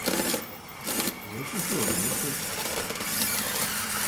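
Radio-controlled Komatsu PC88 model excavator tracking into a pile of loose soil: its small electric drive motors whine with a wavering pitch. There are two short scraping knocks about a third of a second and a second in, and a gritty scraping of blade and tracks through the dirt in the second half.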